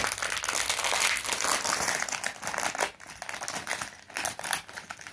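A clear plastic Lego parts bag being pulled open and crinkled by hand. The crinkling is dense for about three seconds, then thins to scattered crackles.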